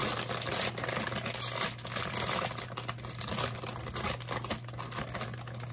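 A paper chip bag crinkling and crackling as it is handled and torn open. The dense crackle is loudest in the first few seconds and eases off near the end.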